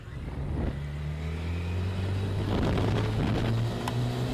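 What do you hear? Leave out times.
Motorcycle engine pulling away and accelerating.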